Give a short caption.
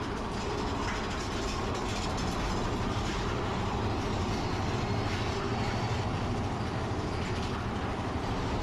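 Big Thunder Mountain Railroad mine-train roller coaster running along its track, heard from a seat in the train: a loud, steady rumble of the wheels on the rails.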